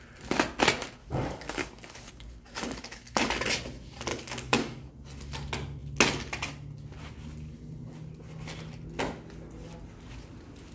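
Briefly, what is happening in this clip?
Plastic wrapping crinkling and crackling in quick, irregular snaps as a large wrapped package is pulled and cut open by hand.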